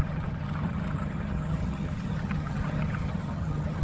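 Bicycle rolling along a wet crushed-stone trail: a steady low rumble of tyres and wind on the microphone, with faint light ticks from the gravel.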